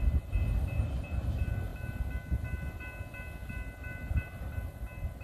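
Double-stack container freight train rumbling away down the track, low and slowly fading, with faint high steady tones coming and going over the rumble.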